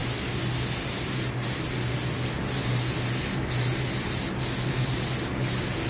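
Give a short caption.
Paint spray gun hissing in short spurts as its trigger is pulled and let go.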